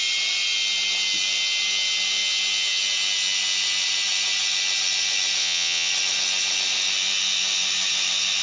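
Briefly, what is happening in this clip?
Electric angle grinder running continuously with a loud, steady high-pitched whine.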